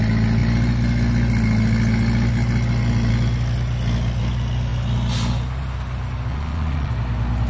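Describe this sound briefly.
Heavy diesel engine of earthmoving machinery running steadily at a low, even rumble, swelling slightly now and then.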